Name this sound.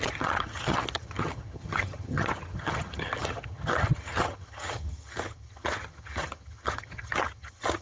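footsteps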